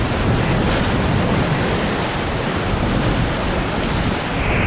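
Whitewater rapids rushing around an inflatable raft: a steady, loud wash of water noise, with a heavy low rumble of wind on the microphone.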